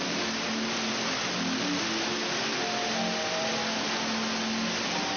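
Artificial waterfall pouring steadily over a stone façade into a pool: a constant, even rushing of falling water.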